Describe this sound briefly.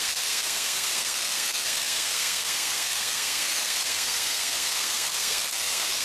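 Waterfall pouring down a rock face: a steady, bright rushing hiss of falling and splashing water, with no change throughout.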